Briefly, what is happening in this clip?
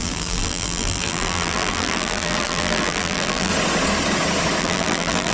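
A 1989 Blue Bird bus's Cummins 5.9-litre turbo-diesel inline-six being cold-started.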